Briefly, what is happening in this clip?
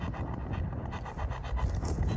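Spirit box sweeping through radio stations: a steady, fast, even chopping of static and radio fragments.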